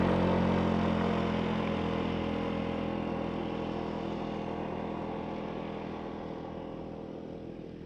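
Motorbike engine running at a steady pitch, its sound fading gradually over several seconds.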